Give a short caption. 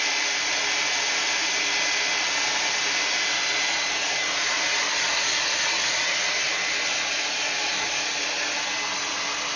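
Hand-held hair dryer blowing steadily over a wet watercolour painting to dry it, a rush of air with a faint steady whine. It dips slightly in loudness now and then as it is moved about.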